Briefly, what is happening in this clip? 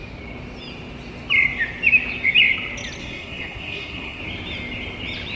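Small birds chirping in repeated bursts of quick, high chirps, over a faint steady hum.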